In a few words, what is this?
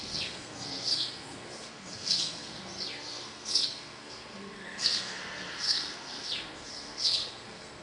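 bird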